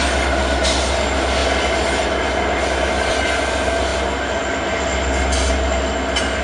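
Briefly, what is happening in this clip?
A freight train's diesel locomotives passing close by: a steady low engine rumble with the noise of steel wheels rolling on the rails.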